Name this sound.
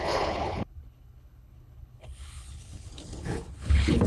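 epoxy spreading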